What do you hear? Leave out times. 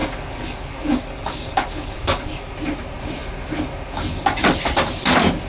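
Hobby servos in an R2-D2 replica opening and closing its dome panels and utility arms: repeated sharp clicks and snaps, in clusters, with short high servo buzzes.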